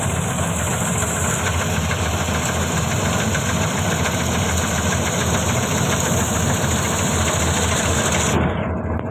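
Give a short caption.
A combine harvester's diesel engine runs steadily as it harvests rice, with a hiss above the engine hum.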